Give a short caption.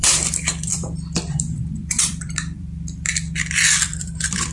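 A metal fork tapping and prying at eggshells over a ceramic saucer, giving scattered sharp clicks.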